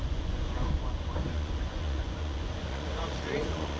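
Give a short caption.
Steady, loud low rumble of airflow and engine noise inside an Airbus airliner's cockpit during the approach to landing.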